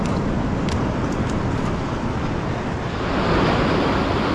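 Ocean surf washing over a rocky shore, with wind rumbling on the microphone and a few faint clicks early on. About three seconds in, the surf turns louder and hissier.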